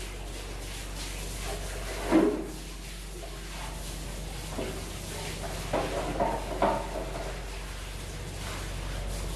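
Water spraying from a garden hose onto the wooden planks inside a boat hull, a steady hiss over a low steady hum, with a few knocks and thumps of scrubbing against the boards, the loudest about two and a half seconds in and a cluster a few seconds later.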